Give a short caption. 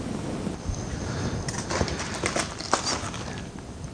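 Hands rummaging in a cardboard box of plastic-cased (CGC-slabbed) comic books: a string of light clicks and knocks of the hard plastic cases.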